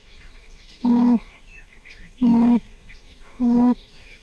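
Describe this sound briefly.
Animal calls.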